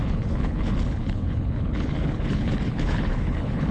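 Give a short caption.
Steady wind rush and road noise from a bicycle riding on asphalt, heard through a handlebar-mounted GoPro Hero 11's microphone.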